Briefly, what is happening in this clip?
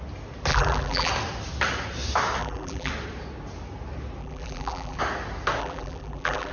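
Table tennis rallies: the ball clicks sharply off the bats and the table in quick runs of strokes, with pauses between points.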